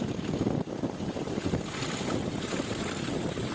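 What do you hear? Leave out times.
English Electric Class 37 diesel locomotive running under power, heard close up from the first coach: a dense, steady engine sound.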